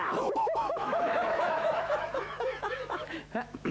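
Laughter: a long run of short, high-pitched 'ha' bursts, easing off near the end.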